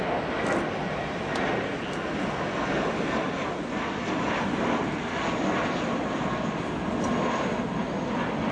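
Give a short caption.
Jet airliners climbing out after takeoff with engines at high power: first an Airbus A320, a steady dense jet noise with a faint whine slowly falling in pitch.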